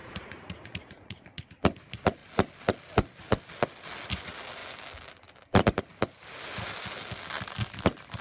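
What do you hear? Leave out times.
Aerial fireworks shells bursting overhead in quick volleys of sharp bangs, with crackling stars in between.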